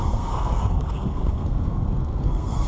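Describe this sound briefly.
Wind buffeting the microphone over choppy water slapping against the hull of a small fishing craft.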